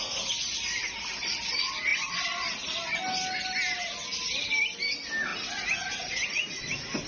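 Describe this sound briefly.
Many caged birds chirping and squawking without pause, budgerigars among them.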